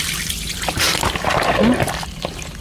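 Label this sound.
pouring water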